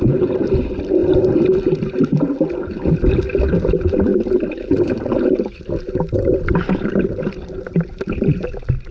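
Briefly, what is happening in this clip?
Water gurgling and sloshing close to the microphone.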